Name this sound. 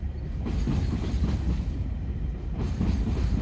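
freight train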